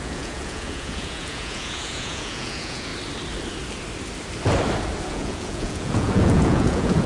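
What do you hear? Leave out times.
Thunderstorm.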